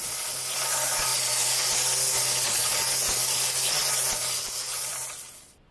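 Angle grinder motor running in a homemade lawn mower, its flat metal disc blade spinning through grass: a steady high hiss over a low motor hum. The sound dies away quickly near the end.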